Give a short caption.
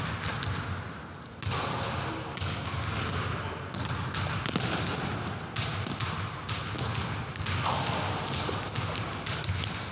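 A basketball dribbled and bouncing on a hardwood gym floor.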